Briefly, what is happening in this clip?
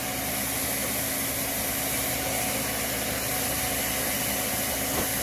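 12 V DC fan of a bucket swamp cooler spinning up as it is switched on.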